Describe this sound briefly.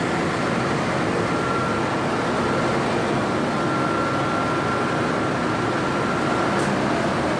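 Remanufactured Kinetic pipe organ blower, driven by a 30-horsepower electric motor, running at speed: a loud, steady rush of air with a faint thin high tone that comes and goes. It runs smoothly with its intakes open and outlets throttled back, which the owner takes as a fully successful test.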